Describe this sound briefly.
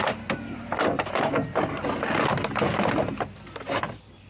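Irregular knocking, scraping and rattling of parts being handled and moved in a car's engine bay, in two bouts.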